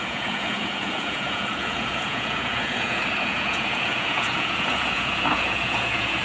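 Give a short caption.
Diesel engine of an articulated truck running steadily at low speed as it pulls a loaded flatbed semi-trailer slowly past, a low, even drone.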